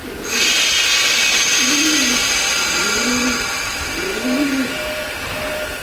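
A dove cooing: about three low, rise-and-fall coos a little over a second apart. Under it a steady hiss with faint thin tones starts about half a second in.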